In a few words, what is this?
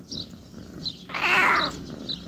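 cat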